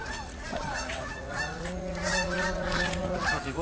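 A flock of geese honking as they fly over, many calls overlapping, with one longer held call about halfway through.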